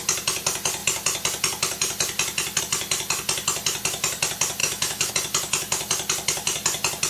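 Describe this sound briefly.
Stuart Sirius model steam engine running steadily with its crankcase base off.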